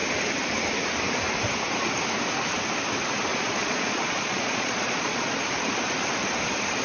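Steady rush of water flowing over rocks in a shallow stream below a waterfall.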